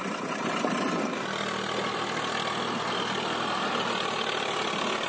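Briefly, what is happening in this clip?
Diesel tractor engines running steadily under heavy load: a Swaraj 744 FE towing a Mahindra Arjun tractor and its loaded sugarcane trolley through soft ground.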